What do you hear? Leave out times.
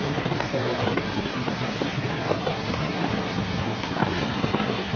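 Steady rushing of a flash-flooded mountain river in spate, with rain falling.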